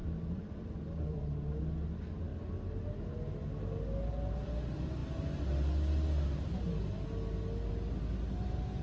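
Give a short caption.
Scania K230UB city bus's nine-litre five-cylinder diesel engine running under way.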